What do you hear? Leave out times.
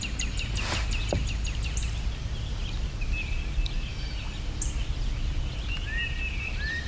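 Songbirds calling from the wooded shore: repeated short, rapid trills and a few quick slurred chirps, faint over a low steady rumble.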